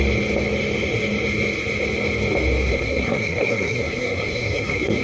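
Naan bread cooking on a hot flat griddle: a steady gentle sizzle with a handful of small pops as the dough crackles.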